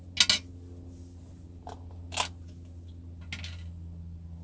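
Sharp plastic clicks and knocks from handling a measuring spoon and small containers while seasoning mashed potatoes: a quick pair of clicks about half a second in, a loud one past two seconds and a fainter one later, over a steady low hum.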